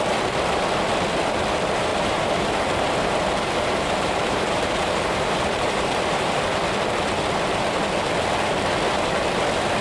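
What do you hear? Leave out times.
Heavy rain pouring steadily through spruce trees, an even, unbroken hiss.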